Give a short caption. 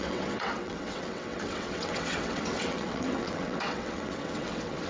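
A pot of rice, kidney beans and thyme simmering with a steady hiss while a slotted spoon stirs it and knocks against the pot several times.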